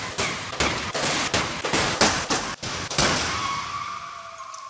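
Side-impact crash test: a 4,200-pound moving barrier strikes the side of a Honda Civic, a sudden burst of crunching metal and plastic impacts lasting about three seconds. It is followed by a fading metallic ringing that slides slightly down in pitch.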